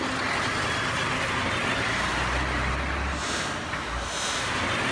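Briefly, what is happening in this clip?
Heavy-vehicle engine noise: a deep hum under a rushing hiss, swelling and fading several times.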